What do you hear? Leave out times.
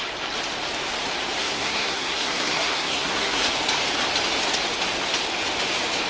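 Train running along the track: a steady rushing noise of wheels on rails, with a few faint ticks.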